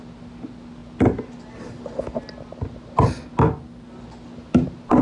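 Toy wolf figurine knocked down onto a wooden tabletop as it is walked along, about five sharp knocks: one, then two pairs close together. A faint steady hum underneath.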